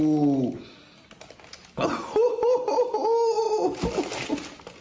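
A man's drawn-out vocal note trailing off, then after a short pause a run of excited laughter, choppy and pitched, about two seconds in. A brief rustle follows near the end.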